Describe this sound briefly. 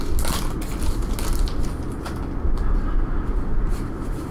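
Trading cards being flicked and shuffled by hand.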